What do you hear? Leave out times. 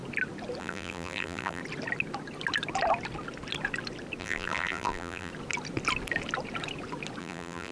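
Grass stems picked up by a contact microphone in the wind.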